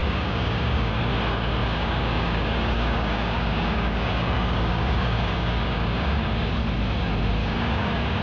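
Steady engine rumble and road noise from a moving vehicle, with wind noise on the microphone.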